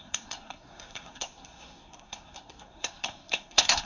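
Scattered light clicks and taps as the plastic bottom cover of an Intel NUC mini PC is worked loose and lifted off the case, with a quick run of louder clicks near the end.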